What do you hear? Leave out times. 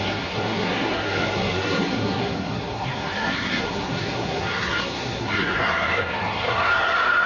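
Demolition derby cars' engines running and revving in the arena, heard under a grandstand crowd shouting and talking.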